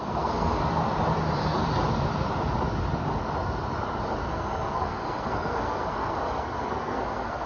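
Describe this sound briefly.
Chinese high-speed train running, its wheels beating out a regular rhythm.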